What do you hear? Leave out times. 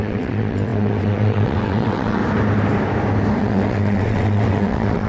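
Roadside traffic.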